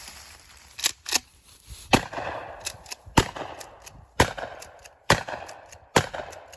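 Mossberg Shockwave pump-action shotgun fired from the hip, about half a dozen shots roughly a second apart, each with a short echo.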